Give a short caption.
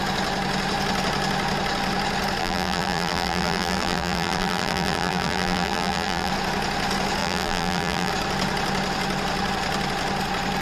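Pfaff Creative 1469 computerized sewing machine running steadily at speed, stitching through thick fabric.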